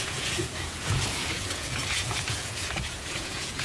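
Harness strap webbing being handled and pulled: faint rustling with a few light knocks.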